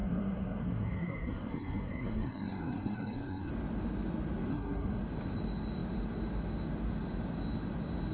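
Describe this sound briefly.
Norfolk Southern freight train's cars rolling past a grade crossing, heard from inside a car: a steady, unbroken rumble of wheels on rail, with faint thin high whines coming and going.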